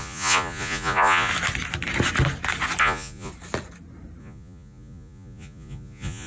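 Sticker sheet and a thin plastic sheet crinkling and rustling as a sticker is peeled off with tweezers, in a run of short crackles, loudest about three seconds in, that stops about four seconds in.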